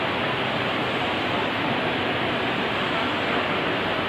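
Steady din of a large crowded hall: many voices blended into an even noise, with no single voice standing out.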